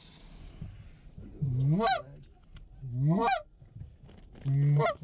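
Canada goose call blown by a hunter, sounding four honks. Each one swells up from a low note and sweeps sharply up in pitch to a high break. The first comes about one and a half seconds in and another about a second later, and the last two come close together near the end.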